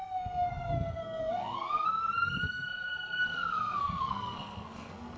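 Emergency vehicle siren in a slow wail: the pitch falls, rises again about one and a half seconds in, holds, then falls away and fades near the end.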